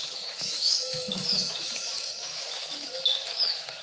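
Small birds chirping: repeated short, falling chirps over a quiet outdoor background, with one sharp click about three seconds in.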